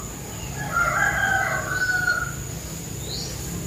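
A rooster crowing once, faintly, about a second in: one drawn-out call lasting about a second and a half. A steady, thin, high-pitched insect drone runs underneath.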